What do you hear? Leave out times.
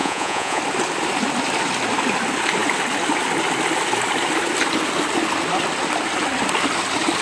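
Shallow creek water running steadily over a rocky bed, with people wading upstream through it and splashing their feet in the water.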